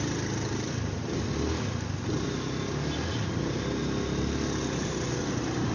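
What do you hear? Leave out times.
A small motorcycle's engine running while being ridden in traffic, its note rising and falling with the throttle, under a steady rush of road and wind noise.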